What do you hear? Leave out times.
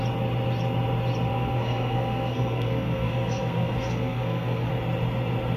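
Indian Runner duckling hatching and peeping.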